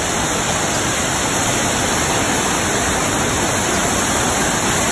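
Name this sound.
waterfall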